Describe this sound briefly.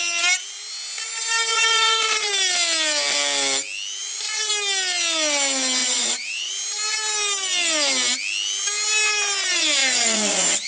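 A screwdriver clicking and scraping against a rusted fan switch in its plastic housing.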